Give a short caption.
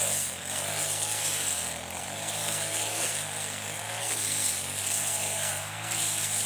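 Chinese-made Honda-type four-stroke brush cutter running at working speed while its cutting head mows through thick grass and weeds.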